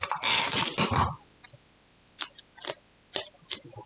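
Paper scraps rustling as they are handled on a tabletop for about the first second, followed by a handful of light, sharp clicks and taps.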